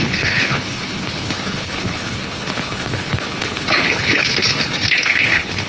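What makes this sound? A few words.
crash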